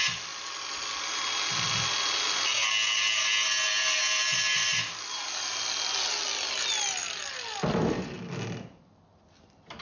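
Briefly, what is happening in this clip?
Makita cordless angle grinder grinding steel angle held in a vise, in three long passes with the motor running freer and quieter between them.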